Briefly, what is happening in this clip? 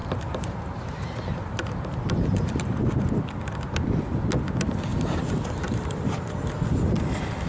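Small scattered clicks and rustles of fingers working a plastic wiring harness and connector into an RC glider's wing root, over a steady low rumble of wind and outdoor ambience.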